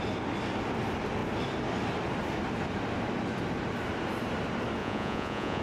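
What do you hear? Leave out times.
NYC subway R160 car running between stations, heard from inside the car: a steady rumble of wheels on rail and running gear.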